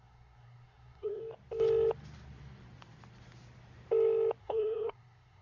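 British telephone ringing tone heard down the line of an outgoing call: two double rings about two seconds apart, each a pair of short steady tones, the very first tone fainter than the rest.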